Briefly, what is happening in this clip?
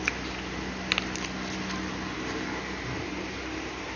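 Blue glitter slime being squeezed and pressed between fingers close to the microphone: soft squishing with a few small, sharp clicks and pops scattered through it, over a steady low hum.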